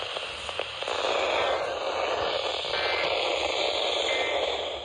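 Steady AM static hiss from the speaker of a Midland emergency weather radio tuned to 1110 on the AM band, with two short faint whistles partway through.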